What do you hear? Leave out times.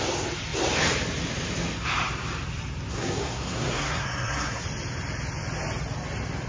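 A burning car being hit with a fire hose stream: a steady rushing hiss of water spray and steam over the fire.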